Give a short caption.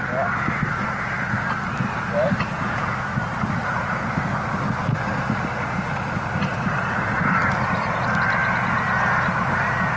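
A flock of birds calling from the trees, many short, arched, overlapping calls throughout, with occasional dull thumps underneath.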